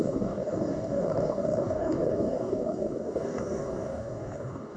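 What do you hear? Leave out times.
Scuba diver breathing through a regulator: a bubbling gurgle of exhaled air.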